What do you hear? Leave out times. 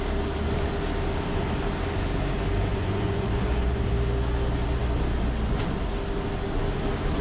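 A London bus in motion, heard on board: steady running and road noise with a constant whine.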